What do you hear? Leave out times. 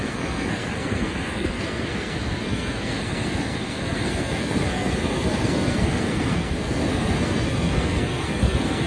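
Steady rushing noise of surf and wind, with wind buffeting the microphone; no distinct events stand out.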